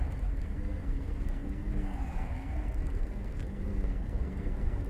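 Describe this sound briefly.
Baitcasting reel cranked steadily to retrieve a lure.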